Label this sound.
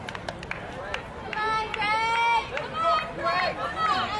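spectators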